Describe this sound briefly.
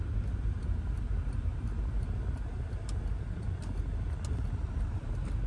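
Steady low rumble of road and engine noise inside a moving car's cabin.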